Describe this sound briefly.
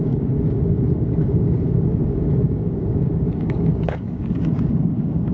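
Steady roar of an Airbus A330-200's engines and airflow, heard inside the cabin during the climb after takeoff.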